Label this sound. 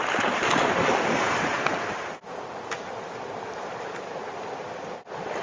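river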